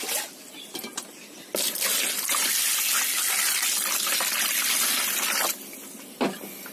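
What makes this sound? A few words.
pouring water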